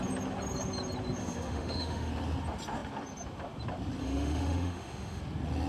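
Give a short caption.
CAT D6R XL bulldozer's diesel engine working, its note dropping and climbing again several times as the load changes.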